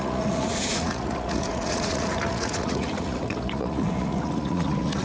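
Open-water boat ambience: wind on the microphone over a steady low hum with a few faint steady tones, one of which drops in pitch about three and a half seconds in. A light click or two as a fluke is handled on the boat's cooler lid.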